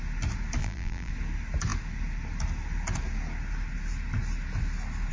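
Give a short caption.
Typing on an HP laptop keyboard: faint, irregular key clicks.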